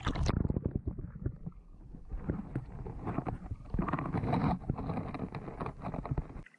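GoPro in its waterproof housing plunged into pond water: water sloshing around it, then the sound turns muffled a little under a second in as it goes under. Muffled underwater rumbling with irregular knocks follows as the housing is moved and settles on the bottom, then cuts off sharply near the end.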